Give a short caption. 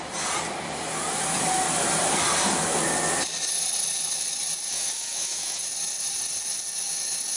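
CNC lathe cutting a brass workpiece.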